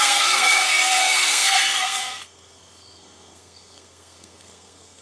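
A hand-held corded power tool runs against the bare steel of a tractor frame, rough and scraping with a slightly wavering pitch as it strips the metal. It cuts off about two seconds in, leaving faint crickets chirping in short, evenly spaced chirps.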